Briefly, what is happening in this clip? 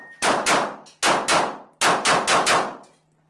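Shot timer's start beep.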